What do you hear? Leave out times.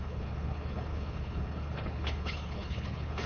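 A heavy truck engine idling steadily, with short rattling bursts of an air impact wrench working the lug nuts of a trailer wheel to remove a flat tire.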